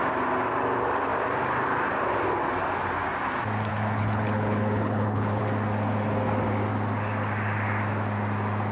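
Steady rumble of distant traffic, joined about three and a half seconds in by a steady low engine-like hum.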